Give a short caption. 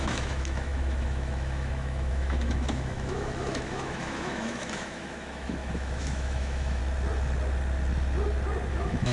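Chainsaw idling.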